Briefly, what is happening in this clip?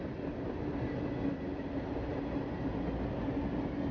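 Freight train cars, covered hoppers and tank cars, rolling past at steady speed: a continuous rumble of steel wheels on the rails.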